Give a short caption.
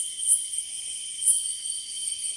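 Night insect chorus: a steady high-pitched trill of crickets.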